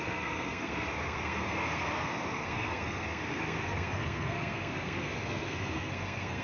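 Diesel engine of a Hino coach pulling away on a wet road, with the hiss of tyres on wet tarmac and street traffic. The low engine hum grows stronger about halfway through.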